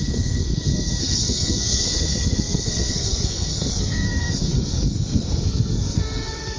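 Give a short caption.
Pedal surrey rolling along a paved road, a dense low rumble of wind and wheel noise on the camera microphone.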